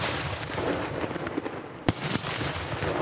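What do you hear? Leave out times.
Daytime fireworks.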